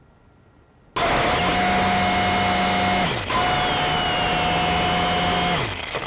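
Blade 180 QX quadcopter's motors spinning up loud while it lies crashed in dry leaves, with sharp ticks mixed in. They start suddenly about a second in, drop and pick up again near the middle, then wind down near the end.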